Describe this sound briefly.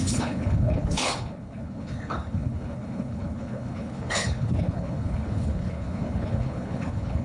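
A steady low background rumble with a handful of sharp clicks and taps as a small compass and a pencil are handled on paper.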